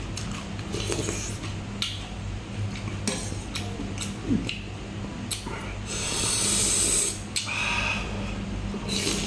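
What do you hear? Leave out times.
Close-up eating sounds.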